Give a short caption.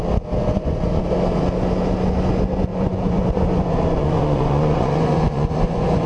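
Kawasaki ZZR600's inline-four engine running hard at high revs, heard from a camera mounted on the bike. A dense rush of wind and road noise runs under it. The engine note holds mostly steady, sags a little late on.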